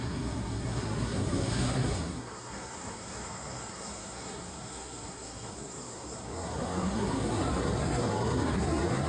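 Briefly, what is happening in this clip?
Ocean surf breaking and washing up a sandy beach, swelling and fading in long surges, with wind on the microphone.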